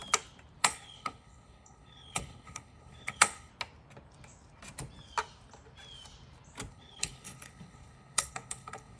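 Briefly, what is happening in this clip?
Irregular sharp plastic clicks and snaps.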